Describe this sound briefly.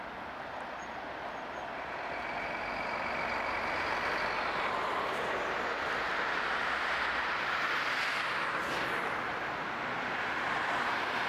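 Steady city traffic noise.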